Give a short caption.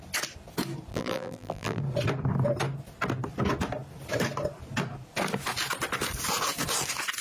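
Plastic makeup containers and compacts being picked up, set down and shuffled about on a cluttered vanity table: an irregular run of clicks, taps and scrapes.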